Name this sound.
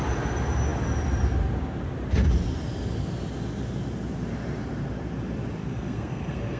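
subway train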